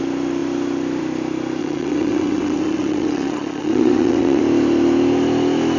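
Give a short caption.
Honda CG 125 Cargo motorcycle's single-cylinder four-stroke engine running under way, heard from the rider's seat.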